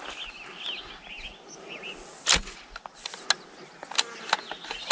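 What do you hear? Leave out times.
Gunshots.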